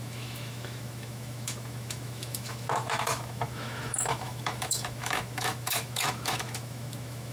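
Light, irregular clicks and taps of a small Phillips screwdriver and tiny screws against a laptop's plastic base panel as the base screws are taken out and set down. The clicks come in clusters starting about two and a half seconds in.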